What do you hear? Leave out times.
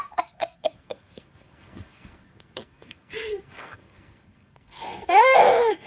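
A young girl laughing hard.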